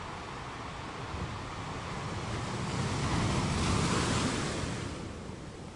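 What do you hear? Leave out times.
Small bay waves lapping and washing onto a sandy shore, with wind buffeting the microphone.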